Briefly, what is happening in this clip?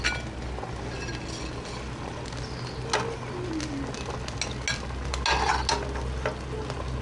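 Kitchen clatter.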